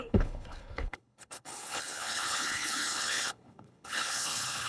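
Power drill spinning a hole saw, cutting the drain hole through the van floor: a steady high-pitched whine in two runs, with a short pause after about three and a half seconds. A few knocks and clicks come first as the saw is set in place.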